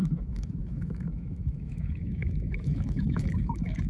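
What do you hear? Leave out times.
Water heard through a phone microphone dunked in a shallow tide pool.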